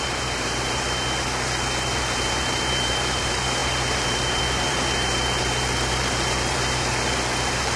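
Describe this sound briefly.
Tram's electrical and running equipment humming steadily with a thin high whine.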